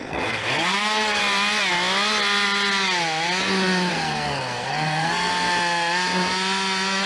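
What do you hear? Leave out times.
Two-stroke chainsaw cutting, its engine revving up and dropping back again and again.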